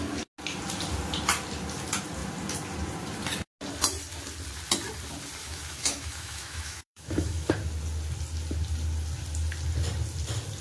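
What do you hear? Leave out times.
Tomato-onion masala and potatoes sizzling in oil in a kadhai, with a metal slotted spoon clinking and scraping against the pan as it stirs. The sound drops out briefly several times.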